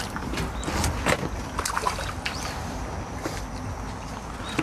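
Water splashing and sloshing as a hooked fish is brought to the bank and scooped with a landing net, with several sharp clicks and knocks from handling the net.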